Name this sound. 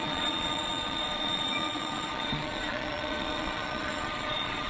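air pump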